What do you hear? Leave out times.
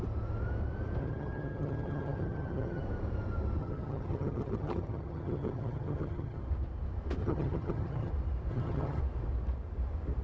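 Airbus A330 landing rollout: a steady low rumble of the engines and the wheels on the runway, with the thrust levers worked for reverse thrust.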